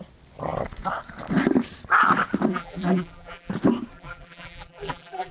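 A French bulldog makes short throaty grunting noises about once a second while it pushes a metal bowl around on brick paving. Faint clicks and scrapes of the bowl on the brick come between them.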